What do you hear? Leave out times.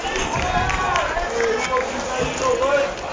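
Ballpark crowd: scattered fans shouting and calling out from the stands.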